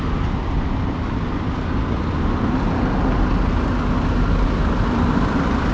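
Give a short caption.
Street traffic in a city: a steady hum of engines with motor vehicles passing, a few of them louder for a moment.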